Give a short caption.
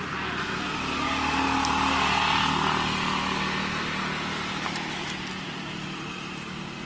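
A motor vehicle's engine passing at a distance.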